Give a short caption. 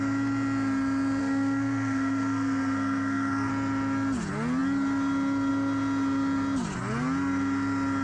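Ski-Doo Gen 5 Turbo R snowmobile's turbocharged two-stroke engine running hard at high revs.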